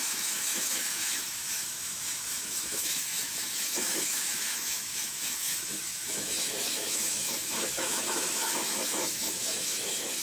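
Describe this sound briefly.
Gravity-feed air spray gun hissing steadily as it sprays DAP Weldwood contact adhesive.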